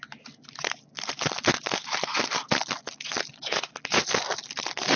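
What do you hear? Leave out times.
Foil wrapper of a jumbo baseball card pack crinkling and crackling as it is torn open and the cards are pulled out.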